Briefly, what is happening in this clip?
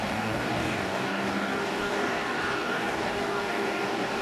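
Propane engine of a 2012 Nissan 5,000 lb forklift running.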